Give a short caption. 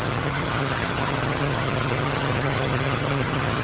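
John Deere 820 tractor's diesel engine running steadily under load while it pulls a New Holland 489 haybine cutting sorghum-sudangrass. It makes one even, unchanging drone with a strong low hum.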